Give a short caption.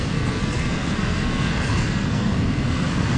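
Florida East Coast Railway intermodal freight train, double-stack container cars and trailer flatcars, rolling past: loud, steady noise of steel wheels running on the rails.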